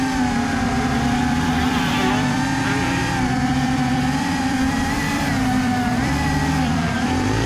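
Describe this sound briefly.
Quadcopter drone's propellers humming at a steady pitch, dipping briefly a couple of times as the throttle changes. Dirt bike engines rev faintly underneath at times.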